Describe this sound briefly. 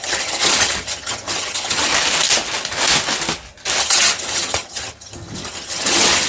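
Packaging crinkling and rustling as a new sling bag is handled and unwrapped.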